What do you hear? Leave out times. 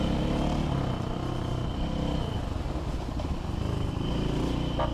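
Motorcycle engine heard from onboard while riding at speed.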